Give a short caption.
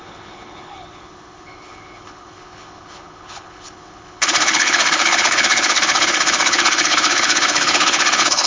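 A hollowing tool cutting the inside of a green elm bowl spinning on a wood lathe.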